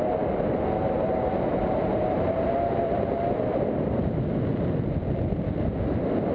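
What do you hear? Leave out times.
Wind rushing over a camera microphone in paraglider flight.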